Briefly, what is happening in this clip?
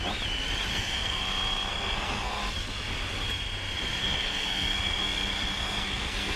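Motorcycle engine pulling hard through the gears at speed, with wind rush over the microphone.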